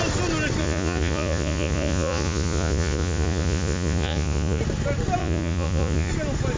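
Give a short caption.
Trials motorcycle engines running close by, idling with the throttle blipped now and then so the revs rise and fall.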